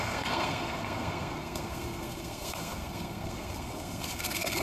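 Low murmur of a ballpark crowd with a couple of faint isolated clicks, then near the end a single sharp pop as the pitched baseball smacks into the catcher's mitt.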